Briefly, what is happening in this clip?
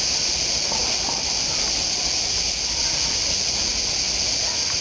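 A dense chorus of crickets shrilling steadily in one continuous high-pitched band, with no pauses between chirps.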